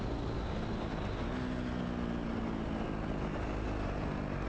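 250 cc motorcycle engine running under way. The throttle eases off at the start, the engine note comes back about one and a half seconds in and sinks a little, then steadies near the end. A steady rush of wind and road noise runs underneath.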